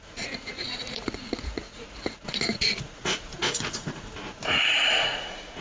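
Close handling noise of the camera being set in place: a string of small clicks and knocks. About five seconds in comes a loud breathy rush, like an exhale right at the microphone.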